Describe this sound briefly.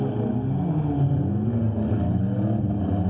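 Several stock front-wheel-drive cars racing, their engines revving up and down in overlapping rising and falling waves of pitch.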